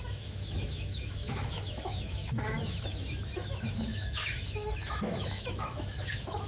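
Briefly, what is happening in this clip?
A small flock of chickens: chicks peeping continually in short, high chirps while hens cluck now and then, with a few louder, sharper calls standing out.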